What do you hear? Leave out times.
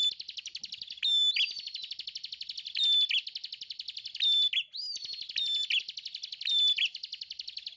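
Prenjak songbird singing.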